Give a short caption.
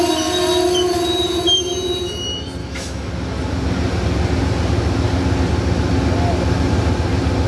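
Amtrak passenger train pulling into the station.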